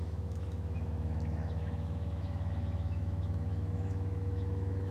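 A boat's motor running at a steady speed, a low even drone with a fast regular pulse.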